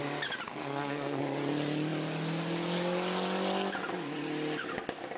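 Rally car's engine accelerating hard uphill out of a hairpin: the pitch climbs steadily through a long gear and drops at a gear change about three and a half seconds in. Near the end comes a rapid rattle of sharp pops, about ten a second.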